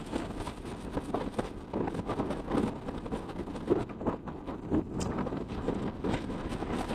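Wind and tyre noise from road bicycles riding on a concrete road, with irregular taps and clicks throughout.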